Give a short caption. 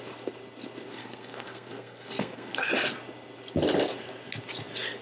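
Handling noise from a sneaker and a stiff plastic shoehorn being turned over and pulled out: faint scattered clicks, scrapes and rustles.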